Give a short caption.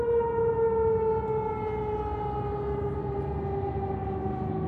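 Fire truck's Federal mechanical siren winding down: one long wail falling slowly and smoothly in pitch, over a low rumble.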